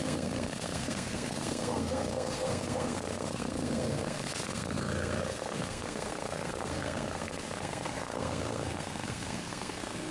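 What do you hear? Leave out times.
Kittens purring faintly, a low continuous rumble.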